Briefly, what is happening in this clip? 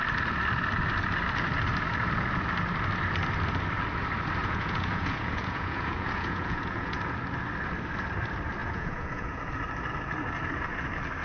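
00 gauge model train running on the track.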